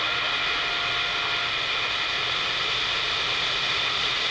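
CB radio receiver hissing with steady band static and a few faint steady whistling tones, the open channel between transmissions.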